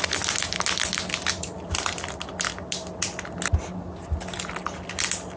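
Clear plastic bag crinkling as it is handled and opened around a baked financier, dense crackles at first that thin out after about a second and a half, with a couple of soft knocks. Near the end a louder steady room background takes over.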